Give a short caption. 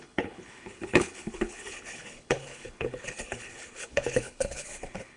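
Fingertips and nails tapping and scratching on a paper plate held close to a microphone.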